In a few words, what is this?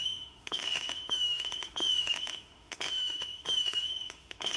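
fireworks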